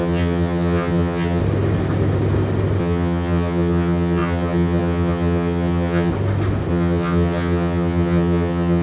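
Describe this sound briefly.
Indesit IDC8T3 condenser tumble dryer running its cooldown: a steady motor hum under the rustle of the turning drum, with scattered light clicks.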